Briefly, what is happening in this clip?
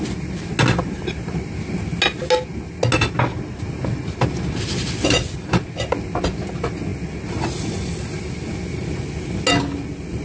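Kitchen utensil clatter: a metal ladle clinking and tapping against a glass mixing bowl and a nonstick crepe pan as batter is ladled into the pan. There is a quick run of sharp clicks.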